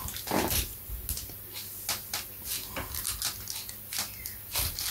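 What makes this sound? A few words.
rustling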